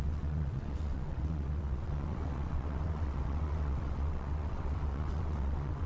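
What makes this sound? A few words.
rumble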